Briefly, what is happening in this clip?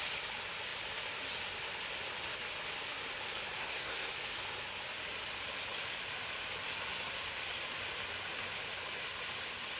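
Steady rush of flowing water, with a continuous high-pitched buzzing hiss over it.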